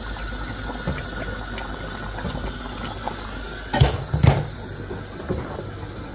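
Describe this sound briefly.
Pot of curry chicken back simmering in its thick sauce, bubbling with many small pops.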